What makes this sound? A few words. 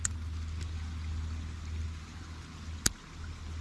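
lock pick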